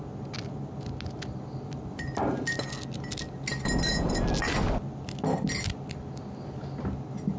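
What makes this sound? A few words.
game pieces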